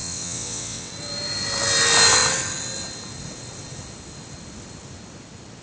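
RC Bell 206 model helicopter flying, its electric motor and rotors giving a faint high whine that swells to its loudest about two seconds in, then fades away.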